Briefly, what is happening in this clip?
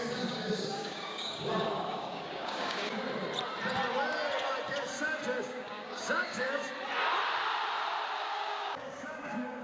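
Live game sound from a crowded gym: a basketball bouncing on the hardwood court among a steady hum of crowd and player voices, with sharp clicks and knocks scattered throughout.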